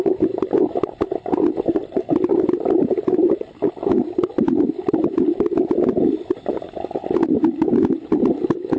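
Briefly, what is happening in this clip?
Scuba regulator exhaust bubbles heard underwater.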